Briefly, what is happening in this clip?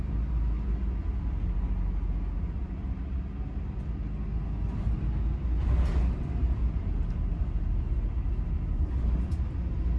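Volvo B8RLE single-deck bus on the move, heard inside the saloon: a steady low rumble of the rear diesel engine and road noise.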